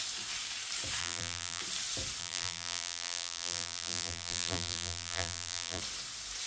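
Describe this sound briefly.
Grated radish and flaked rohu fish sizzling in a frying pan as a spatula stirs and scrapes them.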